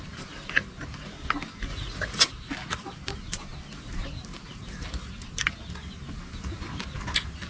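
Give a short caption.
Chewing food.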